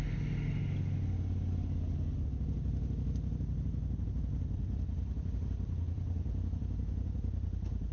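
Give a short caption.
Polaris RZR side-by-side's engine running at trail speed.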